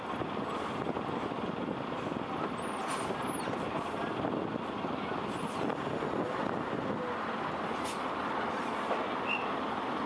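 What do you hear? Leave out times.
Truck engine running steadily with road noise while driving slowly.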